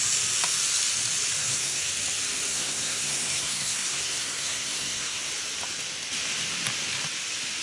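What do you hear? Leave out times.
N-gauge model trains running on sectional track: a steady high-pitched rushing hiss of small wheels on the rails and the running motors, swelling and fading as trains pass close and move away, with a few faint clicks.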